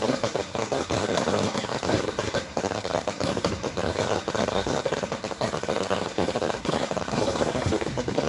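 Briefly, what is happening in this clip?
A long string of firecrackers hanging beneath a hot-air balloon bursting in a rapid, continuous crackle.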